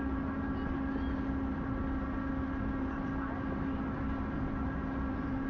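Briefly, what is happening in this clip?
Moving railcar heard from a passenger window: a steady drone with a constant tone.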